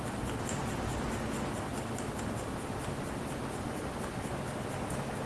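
Paper quilling strip being wound tight on a slotted quilling tool: rapid faint crisp ticks as the paper rolls, with one sharper click about half a second in, over a low steady hiss.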